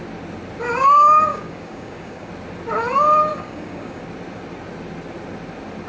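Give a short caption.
Domestic cat meowing over and over.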